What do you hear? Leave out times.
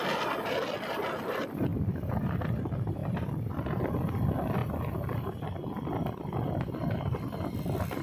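Wind rushing over the microphone while riding in an open moving vehicle, with the vehicle's running noise underneath.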